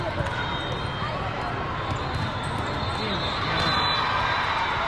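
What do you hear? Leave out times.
Din of a large, echoing sports hall during volleyball play: many voices talking and calling, with balls being struck and bouncing and a few sharp impacts.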